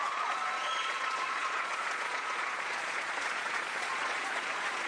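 Audience applauding steadily, with a few high cheers or whistles over the clapping in the first second or so.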